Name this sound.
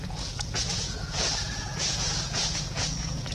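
monkey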